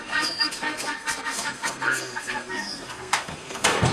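Chickens clucking in quick, repeated calls, with a sharp knock just before the end.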